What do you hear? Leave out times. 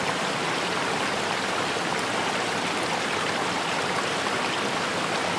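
A few soft bird chirps.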